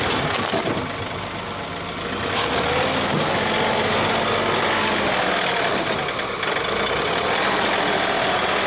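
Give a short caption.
John Deere 3046R compact diesel tractor running under load as its front loader pushes into a brush pile of logs. The engine note dips and picks up again several times.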